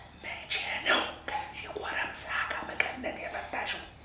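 A man whispering.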